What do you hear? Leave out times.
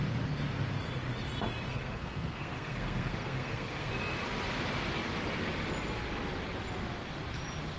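Street traffic noise of cars and buses driving past.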